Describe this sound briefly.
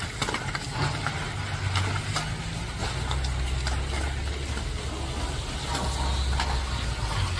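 Large fire burning: a low, steady rumble with many scattered crackles and pops. One sharp pop late on is the loudest.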